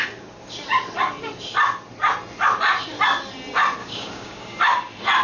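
Boston Terrier puppies yipping and barking in play: about a dozen short, high yips, often coming in quick pairs, with a pause of about a second before the last two.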